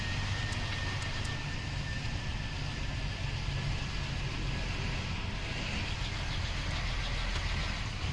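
Semi-truck's diesel engine and road noise heard from inside the cab while driving, a steady low rumble.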